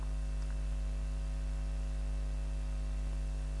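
Steady electrical mains hum with a stack of overtones, holding at an even level under the recording.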